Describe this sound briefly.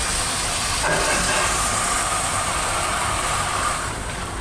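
Steady hiss, with a few short scrapes and knocks of a spatula and metal pan as cooked pumpkin and gima saag bhaji is tipped and scraped out of a non-stick kadai into a bowl.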